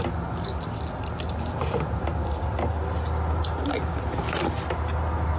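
Eating sounds at close range: soft clicks and crackles of fingers picking food apart and chewing, with a sharper click about four and a half seconds in, over a steady low hum.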